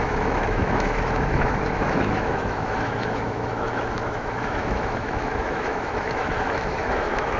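Steady rushing of wind over the microphone while riding a bicycle, with the low rumble of the ride underneath.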